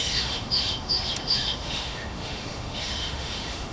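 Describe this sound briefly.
Small birds chirping and singing: short high notes and quick falling whistles.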